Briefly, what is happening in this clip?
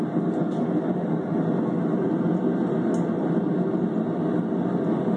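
Gas forge burner running with a steady rushing noise, with a few short metal clicks and clinks scattered through it.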